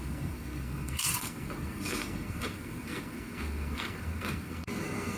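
A tortilla chip bitten with one loud crunch about a second in, then chewed, with crunching about twice a second.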